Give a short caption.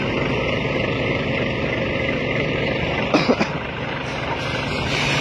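Heavy diesel tanker trucks running steadily on a mountain grade.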